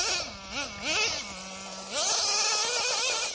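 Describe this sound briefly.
Traxxas Jato 3.3 nitro RC car's two-stroke nitro engine revving hard in repeated bursts, its high buzzing pitch rising and falling. Between runs it drops back to a steady idle.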